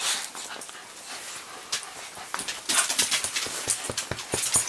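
A small dog close to the microphone, snuffling and panting, with a quick run of short clicks and breaths in the second half.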